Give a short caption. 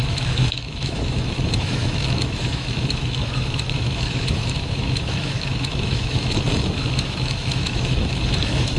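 Wind rushing over the microphone of a camera on a moving bicycle, over a steady road rumble.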